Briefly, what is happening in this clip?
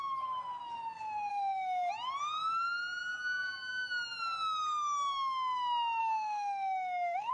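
Emergency vehicle siren sounding in repeated cycles, each sweeping quickly up in pitch and falling slowly back.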